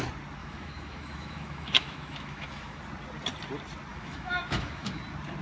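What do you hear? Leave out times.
Engines of police cars and a truck running slowly at low speed, a steady low rumble.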